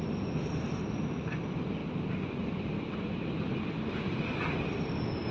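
Steady drone of a running vehicle engine with a faint high whine above it.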